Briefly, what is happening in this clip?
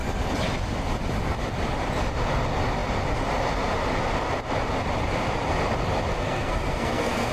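JR Freight EF210 electric locomotive hauling a long container freight train past at steady loudness, the wagons' wheels rumbling and clattering over the rails.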